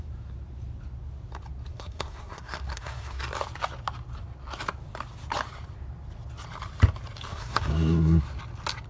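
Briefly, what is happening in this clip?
Small cardboard parts boxes handled and opened by hand: irregular crinkling, scraping and small clicks of card and paper flaps.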